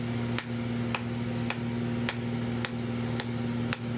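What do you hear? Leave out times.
Hand hammer forging a red-hot steel knife blade on a steel block anvil.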